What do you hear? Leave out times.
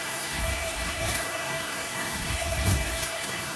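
Bullsone Extreme Power corded car vacuum cleaner, powered from the car's socket, running steadily with a high motor whine while it sucks up sand and debris.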